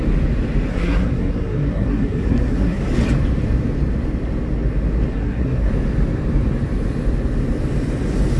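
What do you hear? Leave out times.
Car driving along a city road: steady low road and engine rumble heard from inside the car, with a few brief louder rushes of noise.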